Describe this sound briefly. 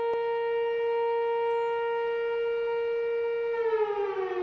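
MSL-6 siren sounding the fire brigade call-out alarm.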